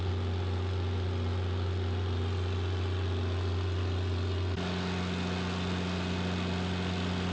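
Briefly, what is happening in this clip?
Six-cylinder stationary diesel irrigation engine running steadily under load, driving a 3300 gpm irrigation pump through a driveshaft. A constant even drone.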